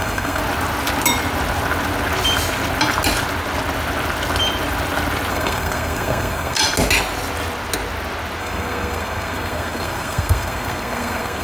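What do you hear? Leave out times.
Metal ladle clinking and scraping against a stainless steel pot as braised meat and mushrooms are scooped out.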